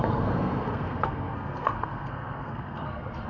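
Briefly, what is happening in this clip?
Pickleball paddles hitting a hard plastic ball during a doubles rally: a string of sharp pops at irregular intervals.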